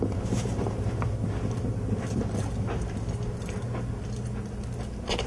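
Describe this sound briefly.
Chihuahua puppy playing hyper after a bath: light pattering and small clicks of him scampering.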